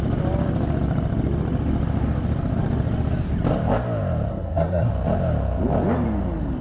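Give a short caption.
Sport motorcycle engine running on the road, with wind rush. The engine pitch drops sharply a few times.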